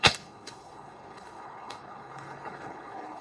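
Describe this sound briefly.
Tarot cards being handled: a few light card clicks.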